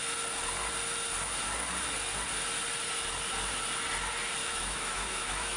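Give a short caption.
Sawmill band saw running steadily, a constant mechanical noise with a steady whine over it.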